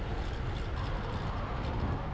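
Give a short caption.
Steady, loud wind rush buffeting the microphone of a camera riding along on a road bike at speed, a deep, even rumble with no break.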